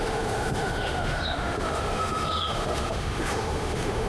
Arica, Corral, Valdivia, Los Ríos, Chili - AMB CORRAL MORNING STREET CALM BIRDS MS MKH MATRICED
This is a recording of Corral, by morning in a quiet street. I used Sennheiser MS microphones (MKH8050 MKH30) and a Sound Devices 633.